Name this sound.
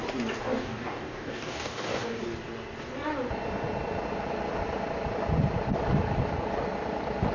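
voices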